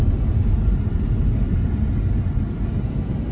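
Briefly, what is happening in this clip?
Steady low rumble of a car driving on an unpaved dirt road, heard from inside the cabin.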